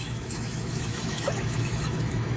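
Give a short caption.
Milk pouring in a steady stream from a jug into a non-stick saucepan: a faint, continuous splashing that grows slowly louder as the pan fills.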